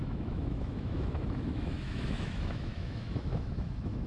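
Steady rumble of a motorcycle on the move: its engine running under wind buffeting the microphone, with a brief rise in hiss about two seconds in.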